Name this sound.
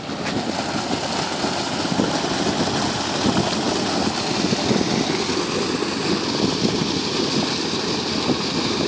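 air compressor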